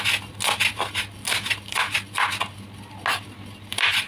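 Kitchen knife slicing chillies on a cutting board: sharp taps of the blade on the board, roughly two a second, in an uneven rhythm.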